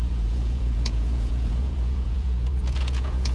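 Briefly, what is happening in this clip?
Car driving on a wet road in heavy rain, heard from inside the cabin: a loud, steady low rumble of engine and tyres, with scattered sharp taps of rain on the windscreen.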